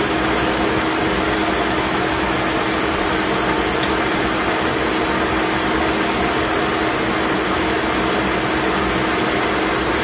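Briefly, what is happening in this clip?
Chicken pieces in miso marinade frying in a stainless steel pan: a steady sizzle over a constant hum.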